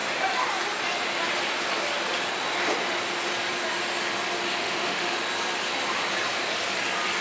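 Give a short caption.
Automatic bottle capping and filling line running: plastic bottles clattering along the conveyors over a loud, steady mechanical din, with a couple of sharper clicks.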